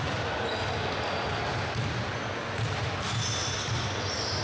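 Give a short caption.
Basketball bouncing on a gym court amid a steady hall din, with a few short high squeaks.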